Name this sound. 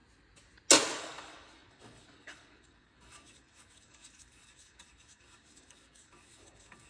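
locking pliers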